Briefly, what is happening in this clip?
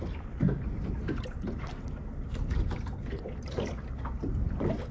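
Steady low rumble of wind on the microphone aboard a small open boat, with scattered short knocks and clicks as a clamp-on rod holder and tackle are handled.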